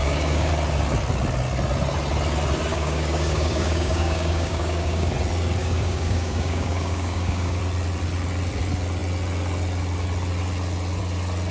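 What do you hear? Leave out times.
Sonalika 750 tractor's diesel engine running loud and steady while working with a harrow.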